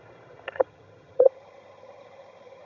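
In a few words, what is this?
radio repeater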